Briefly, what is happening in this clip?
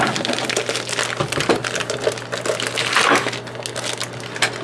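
Cardboard box and packaging handled and opened on a workbench: irregular clicks, knocks and scrapes.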